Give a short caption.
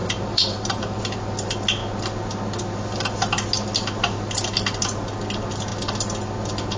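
Hot mineral oil at about 160 °C in a steel saucepan.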